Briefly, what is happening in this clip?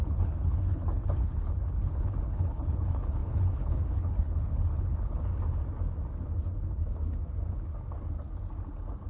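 Car driving along an unpaved forest road, heard from inside the cabin.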